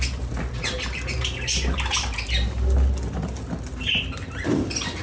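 Flock of budgerigars feeding: quick chirps and chatter, wing flutters and many small sharp clicks of beaks and feet on seed and dish.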